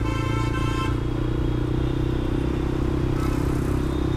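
Yamaha MT-15 motorcycle's single-cylinder engine running steadily under way through an aftermarket exhaust with its dB killer fitted. A brief higher tone sounds over it in the first second.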